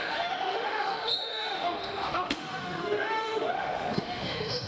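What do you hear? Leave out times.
Basketball game in a gym: voices of players and spectators calling out, with a ball bouncing on the hardwood floor in a few sharp knocks, all echoing in the large hall.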